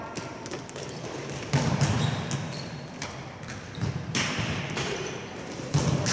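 Futsal balls being kicked and bouncing on a hard indoor court, sharp thuds that echo around a large hall, the loudest about two seconds in, again past four seconds and near the end, with smaller knocks between.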